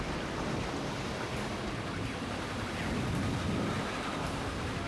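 Rough sea and strong wind around a sailing schooner under way: waves breaking and rushing along the hull in a steady, heavy rumbling roar, with wind buffeting the microphone.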